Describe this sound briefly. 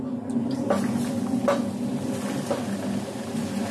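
Batter-coated potato vadas deep-frying in hot oil in a kadai.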